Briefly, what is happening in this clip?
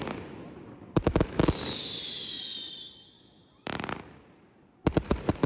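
Fireworks going off.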